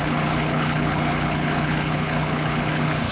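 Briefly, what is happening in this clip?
Machinery runs steadily, a droning hum with a low pulse under a hiss.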